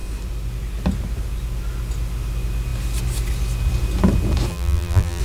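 Steady low hum with a sharp click at the start and a few faint taps and knocks as a plastic model-kit parts tree is handled.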